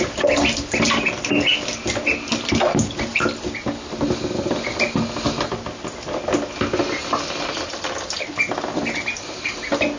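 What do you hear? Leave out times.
Call ducklings splashing and dabbling in a shallow tray of water: irregular small splashes and drips.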